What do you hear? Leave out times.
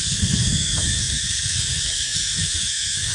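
A steady, high-pitched chorus of insects fills the background, over irregular low rumbles.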